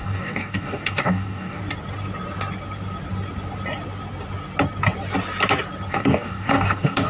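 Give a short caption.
Irregular small clicks and knocks of hands handling an audio amplifier's circuit boards, wires and plug-in connectors, with a few sharper clicks among them. A faint steady whine and low hum run underneath.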